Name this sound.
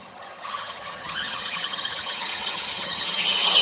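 RC dirt bike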